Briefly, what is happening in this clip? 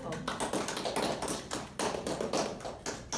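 A small audience applauding after a solo violin piece.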